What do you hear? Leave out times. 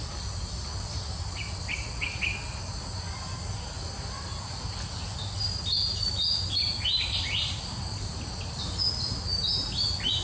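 Steady outdoor insect drone.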